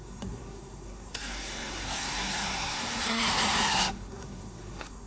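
Cordless Craftsman brushless drill-driver driving a screw into wood for about two and a half seconds, growing louder as it runs, then stopping abruptly. A couple of faint knocks can be heard before and after it.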